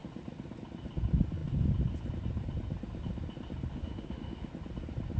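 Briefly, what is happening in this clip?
Wind buffeting the microphone.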